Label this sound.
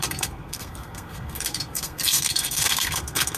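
wrapper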